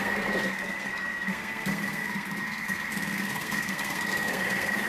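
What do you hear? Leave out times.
Thermomix TM6 motor running with its cutter attachment on the thick grating disc, shredding cucumber as it is pushed down the feed tube. A steady high motor whine over a low hum, with rough grating noise that eases off briefly a few times.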